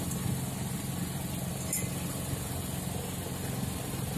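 Steady low engine hum, like a motor idling, with a single short click about two seconds in.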